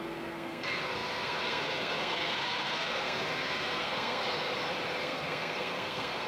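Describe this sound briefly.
Boeing 747-400's four turbofan engines running at taxi power, heard from a distance: a steady jet rumble with a thin high whine on top.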